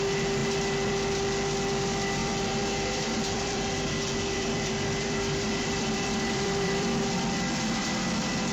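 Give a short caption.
Wood sawdust pipe dryer running: loud, steady noise from its blower fan and electric motor, with a constant humming tone over it.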